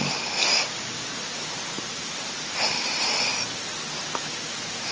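Pug breathing, three faint slow breaths about two and a half seconds apart.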